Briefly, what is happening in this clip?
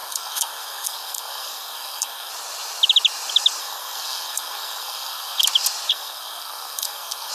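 Birds feeding at a window feeder.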